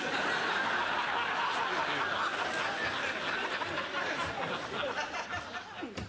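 Studio audience laughing loudly, starting at once and dying away about five and a half seconds in.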